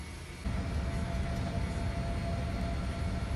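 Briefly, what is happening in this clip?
Boeing 787-8 jet engines at takeoff and climb power heard inside the cabin.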